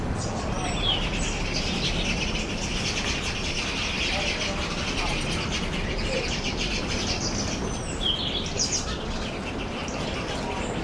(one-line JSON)
{"title": "stromboli, ginostra - lots of birds in a tree", "date": "2009-10-20 18:30:00", "description": "early evening, lot of birds in a tree", "latitude": "38.79", "longitude": "15.19", "altitude": "46", "timezone": "Europe/Rome"}